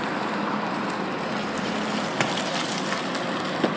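A car driving slowly across an open parking lot, its engine and tyres a steady, even noise with a faint low hum. There are two light clicks, one past the middle and one near the end.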